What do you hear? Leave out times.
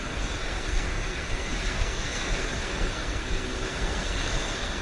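Wind on the microphone, a steady low rumble, over the wash of surf on the beach.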